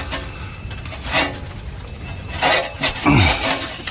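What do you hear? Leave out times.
A metal pry tool scraping and hooking against the rear transmission output seal of a Toyota Tundra as the seal is worked loose.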